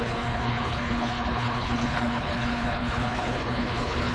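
Boat motor running with a steady hum. A faint tick sounds about two seconds in.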